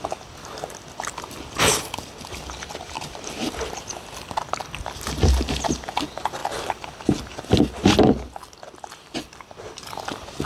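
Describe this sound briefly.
Two dogs eating from wooden bowls: licking and chewing, with irregular knocks and scrapes of the bowls against the wooden table.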